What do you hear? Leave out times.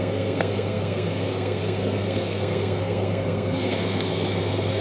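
Marinated fish steaks sizzling as they shallow-fry in hot oil in a frying pan, a steady sizzle over a low hum.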